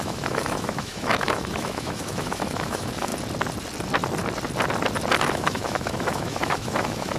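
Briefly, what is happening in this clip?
Wind rushing over the microphone of a bicycle-mounted camera at speed downhill, mixed with road noise from a car following close behind. Irregular sharp knocks and rattles come through it all along.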